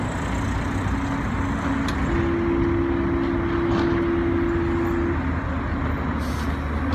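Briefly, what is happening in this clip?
Electric low-floor tram standing at a platform, its equipment giving a steady low hum and rumble.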